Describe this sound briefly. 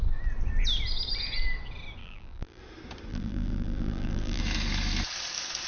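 Venison steak sizzling in a ridged grill pan on a gas stove.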